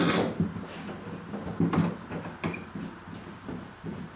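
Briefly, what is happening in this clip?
Metal clamps being handled and fitted onto a wooden seat riser inside a boat hull.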